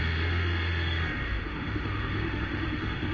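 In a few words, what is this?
police siren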